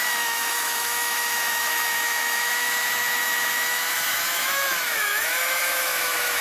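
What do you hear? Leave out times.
Cordless electric chainsaw cutting crosswise through a log. Its whine is steady.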